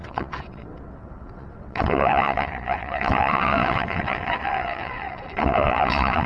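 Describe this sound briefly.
RC car's motor, heard from on board: a few clicks.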